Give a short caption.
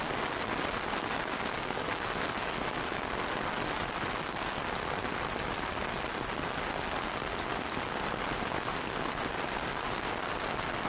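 Rain falling steadily on a clear plastic umbrella canopy, a dense even hiss of many small drop hits.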